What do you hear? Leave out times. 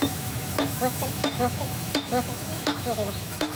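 Sledgehammer striking a wooden block held against the steel cylinder of a hydraulic breaker, driving the cylinder into its housing.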